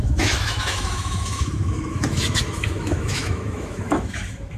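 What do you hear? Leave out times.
A motorcycle engine running steadily close by, with a few sharp knocks from a knife chopping fish on a wooden board.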